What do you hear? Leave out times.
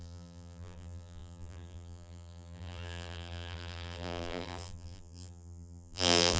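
Radio-controlled mud truck driving over loose gravel and dirt.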